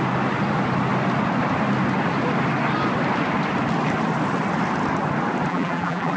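Steady rush of road traffic with no distinct events.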